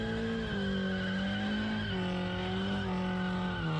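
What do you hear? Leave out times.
Front-wheel-drive Volkswagen Golf hatchback doing a burnout.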